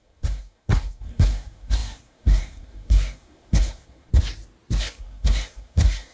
Sound effects > Human sounds and actions
Walking without shoes on the ground ... it´s either ´barefoot walking on a rug´ - or it´s ´walking with socks on a wooden ground´.